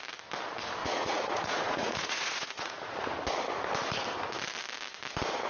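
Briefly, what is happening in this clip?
Consumer aerial fireworks bursting overhead in quick succession: a continuous run of sharp bangs and dense crackling.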